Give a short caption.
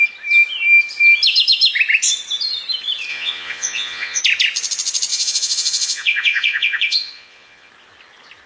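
A nightingale singing in separate phrases of rapid repeated notes and fast rattling trills, with short pauses between them.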